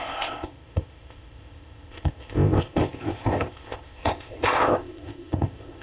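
Clicks and metal knocks from handling a metal pocket hole jig: its toggle clamp being worked and the drill guide block picked up. The knocks come in a cluster about two and a half seconds in and are loudest about four and a half seconds in.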